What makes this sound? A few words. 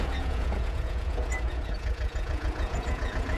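tractor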